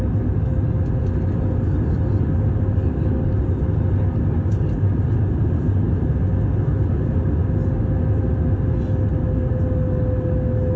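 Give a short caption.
Cabin noise in an Airbus A321 on approach: a steady rumble of engines and rushing air.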